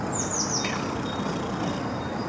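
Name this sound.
bird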